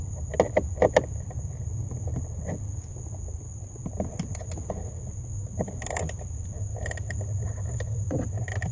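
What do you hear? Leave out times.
Screwdriver backing out the top mounting bolt of a heat door actuator.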